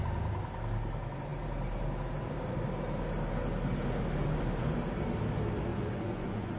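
A pair of snail-type (spiral) electric horns sounding in a steady, held blast.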